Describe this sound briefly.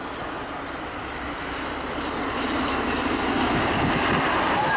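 Three-cylinder LNER Peppercorn A1 Pacific steam locomotive 'Tornado' working hard on an express as it approaches, its running noise growing steadily louder.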